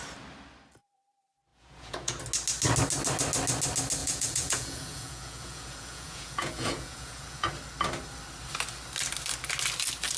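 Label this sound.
stove igniter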